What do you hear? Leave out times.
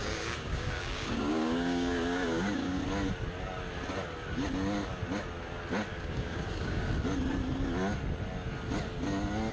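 Dirt bike engine revving up and backing off again and again, its pitch climbing and falling as the rider accelerates and shifts along a trail, over a constant rumble of wind and chassis noise on the bike-mounted camera.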